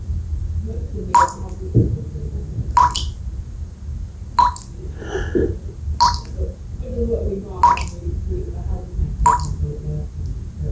Sound effects > Natural elements and explosions
WATRDrip Bathtub Dripping Nicholas Judy TDC
A bathtub dripping.